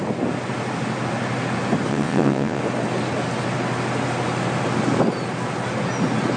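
Wind buffeting the microphone on a moving ferry's open deck, over the steady hum of the boat's engine and the rush of water from its wake.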